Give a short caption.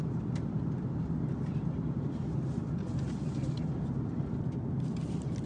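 Steady low rumble of engine and airflow noise inside an Airbus A330-300's economy cabin, with a few light clicks over it.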